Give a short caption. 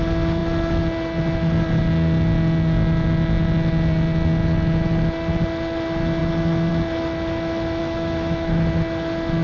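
Electric motor and propeller of an FPV drone running at steady throttle, heard through its onboard camera: an even, loud whine with a steady pitch.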